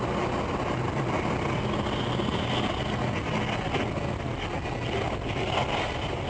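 A motor vehicle running steadily: an engine hum mixed with road noise, with no sudden impact.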